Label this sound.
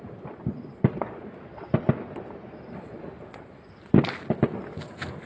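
pops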